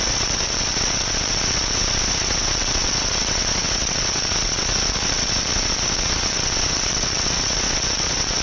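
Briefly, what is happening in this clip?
Steady chorus of insects, a continuous high-pitched buzz, over the trail camera microphone's even hiss.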